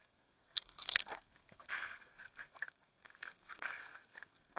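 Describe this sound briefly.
Underwater sound picked up by a waterproof action camera.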